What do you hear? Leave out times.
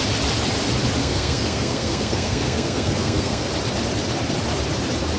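Rushing water of a waterfall and creek rapids running high with floodwater: a steady, even roar.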